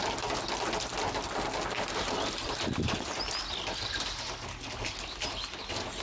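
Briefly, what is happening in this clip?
Rain falling steadily, a dense patter of drops, with water spilling over a roof gutter.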